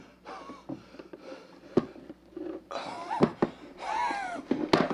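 A man breathing hard in ragged, wheezing gasps, with strained wavering groans about three seconds in and again about a second later, and a few sharp knocks between.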